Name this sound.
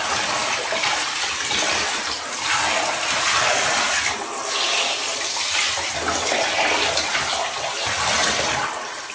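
shower spray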